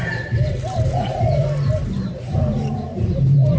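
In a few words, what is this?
rooster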